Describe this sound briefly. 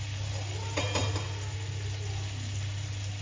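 Potato pieces sizzling steadily as they fry in mustard oil in an aluminium kadai.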